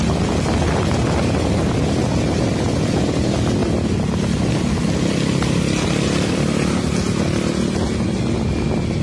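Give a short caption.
Motorcycle engine running steadily at riding speed, heard from on board the bike, with wind rushing over the microphone.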